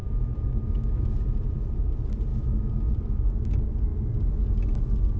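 Loud, steady low rumble with a faint thin high whine over it that stops near the end.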